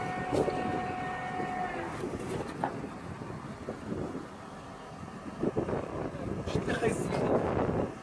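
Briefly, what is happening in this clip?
Mobile crane's diesel engine running at raised revs to work the hoist.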